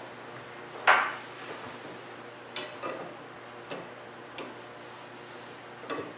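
Clinks and clicks of small hardware and plastic parts being handled during assembly on aluminium extrusion: one sharp, ringing clink about a second in, then several lighter clicks.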